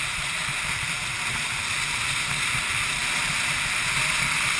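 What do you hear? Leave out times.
Motorcycle riding at road speed, heard from a camera mounted on the bike: steady engine drone mixed with wind rushing over the microphone.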